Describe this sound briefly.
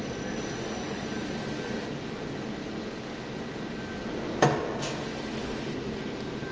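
KONE EcoDisc machine-room-less elevator in use.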